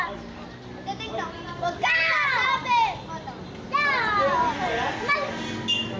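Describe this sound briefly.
Children shouting and squealing with excitement, several high voices overlapping in waves, their pitches sweeping up and down.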